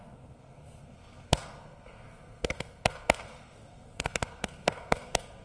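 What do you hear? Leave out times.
Sharp, irregular clicks and taps, some single and some in quick clusters of three or four, over faint room hum.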